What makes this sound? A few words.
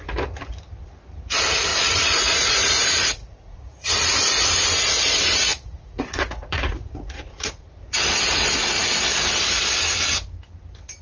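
aerosol spray can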